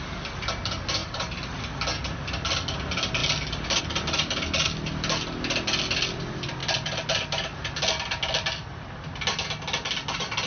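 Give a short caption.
Large wood lathe turning a 40 cm-diameter timber stair post while a hand-held turning chisel roughs it down, the tool knocking and scraping rapidly against the still-squared corners of the blank. The cutting noise eases off briefly a few times as the tool is lifted or moved along the rest.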